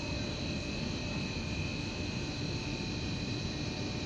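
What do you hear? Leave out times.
Four-screw 2000 mm cast stretch film machine running at steady speed: an even drone of motors and rollers with two steady high whines over it.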